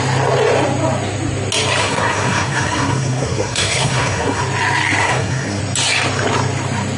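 A metal spoon stirring a watery rice-and-lentil mixture in a metal wok, with a sharp clink of spoon on pan about every two seconds, three times. A steady low hum runs underneath.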